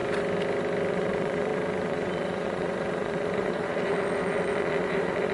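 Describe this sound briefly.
A steady mechanical hum made of several held tones over a low noise.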